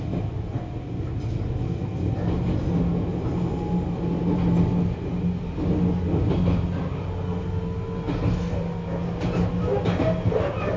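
Running sound of a 413-series electric motor car (MoHa 412): a steady low hum from the MT54 traction motors and running gear, with a faint whine above it and scattered clicks from the wheels over rail joints in the second half.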